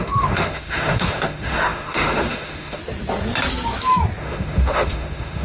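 Metal ladle knocking and scraping against a wok as thin noodles are stirred: a handful of sharp clinks, irregularly spaced about a second or more apart.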